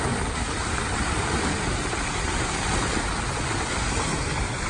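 Steady splashing of an outdoor fountain's water jets falling into its basin.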